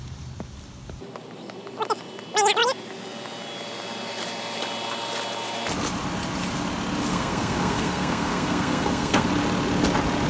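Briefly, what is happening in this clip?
Outdoor air-conditioning condenser unit running in cooling mode.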